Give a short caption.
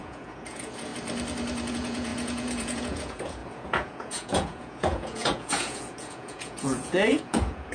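Industrial lockstitch sewing machine stitching in runs: two short bursts early on.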